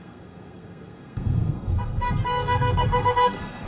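A motor vehicle's low rumble comes in about a second in. For about a second in the middle a horn sounds on one steady pitch.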